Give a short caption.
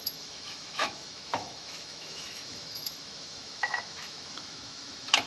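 Metal trailer-step bracket and its bolts and washers clinking and scraping against a metal step tube as the step is fitted and bolted on. The sharp clicks are scattered.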